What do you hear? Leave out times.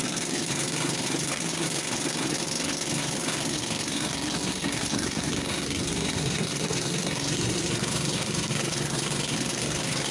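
Fishing boat's engine running steadily under way, an even drone with a constant hiss of wind and water over it.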